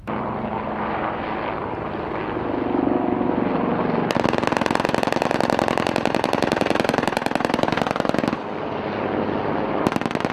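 Attack helicopter's turret cannon firing one long burst of about four seconds, a fast even stream of shots at roughly a dozen a second, over the steady beat and whine of the helicopter's rotor and turbines. The gun is the AH-1Z's three-barrel 20 mm M197 cannon.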